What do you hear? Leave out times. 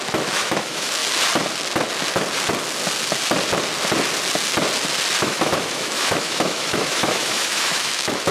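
Aerial fireworks firing in a dense barrage of shell bursts and crackling stars.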